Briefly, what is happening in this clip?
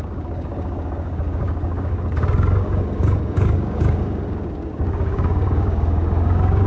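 An engine running with a steady low drone.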